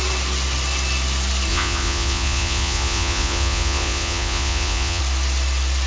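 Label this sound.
road roller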